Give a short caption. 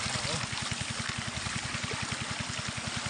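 Shallow flowing water trickling and splashing as a woven bamboo basket is worked through a flooded grassy channel to scoop out catfish, over a steady, fast, low throb.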